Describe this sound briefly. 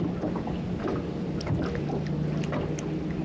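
Small waves slapping against the boat's hull in irregular sharp knocks, over a steady low hum.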